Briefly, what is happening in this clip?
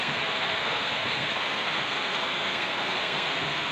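Heavy rain falling, a steady loud hiss that does not let up.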